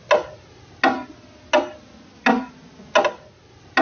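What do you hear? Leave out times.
Clock-like ticking.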